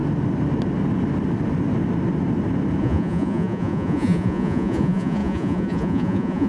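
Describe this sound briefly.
Cabin noise inside a Boeing 737-800 taxiing: its CFM56 engines at taxi power and the air-conditioning make a steady drone with a low hum.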